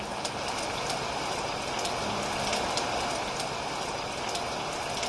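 Steady rain: an even hiss dotted with the ticks of single drops.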